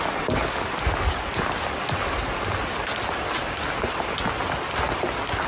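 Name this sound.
river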